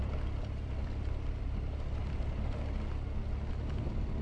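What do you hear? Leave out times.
BMW R1200GS flat-twin engine running steadily under way on a gravel road, a low, even engine note with wind noise on the microphone and tyres on loose dirt.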